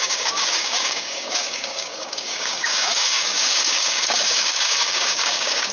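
A hand splashing and scraping through wet slush and meltwater on the ice close by: a crackling, hissing wet noise with many small clicks, getting louder about three seconds in.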